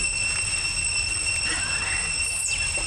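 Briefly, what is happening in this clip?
Forest ambience dominated by a steady high-pitched insect drone, with short high chirping calls scattered throughout and a few sharp clicks.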